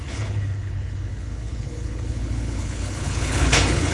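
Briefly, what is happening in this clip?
Steady low rumble of background noise.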